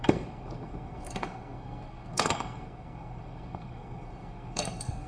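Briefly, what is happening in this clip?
Small metal tools and parts clinking as they are set down and handled on a workbench.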